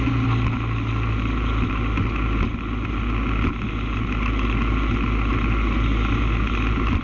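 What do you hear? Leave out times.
Motorcycle engine idling at a stop.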